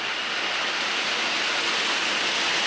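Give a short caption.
Freight train of loaded hopper wagons rolling past.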